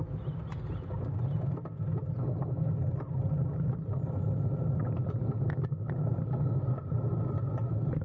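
Low, steady rumble of wind buffeting and tyre noise on a bicycle-mounted action camera while riding, with small scattered rattling clicks. It cuts off suddenly at the end.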